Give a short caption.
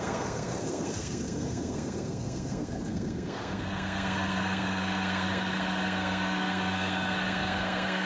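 Small two-stroke engines of vintage 50cc mopeds running at riding speed, first under a heavy rush of wind and road noise.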